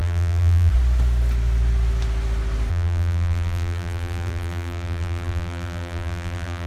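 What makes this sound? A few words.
car engine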